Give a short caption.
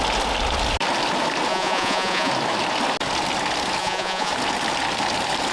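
Steady rushing of a flowing river.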